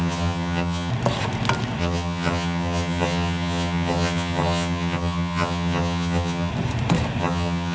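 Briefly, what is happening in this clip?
A wooden spatula scrapes and stirs rice grains through hot salt in a nonstick wok. Many scattered sharp clicks and pops come from the grains cracking in the heat, over a steady low hum.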